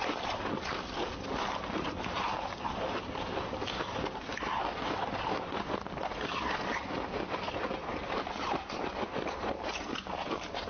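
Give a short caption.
Close-miked crunching and chewing of soft shaved ice: a dense, continuous run of crisp crackles as mouthfuls are bitten and chewed, with two eaters' sounds layered together.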